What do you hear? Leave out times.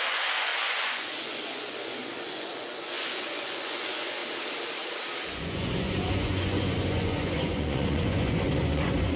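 Cooking in a wok over a gas burner: clinking pots and utensils as seafood is tipped in, with a low hum underneath.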